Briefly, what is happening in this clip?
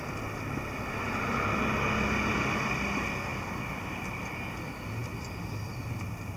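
City street traffic: cars running past on the road alongside.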